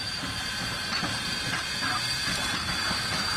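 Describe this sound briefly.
Canadian National 2-8-0 steam locomotive No. 2141 rolling by, with steady hissing steam and scattered clicks from the running gear and rails.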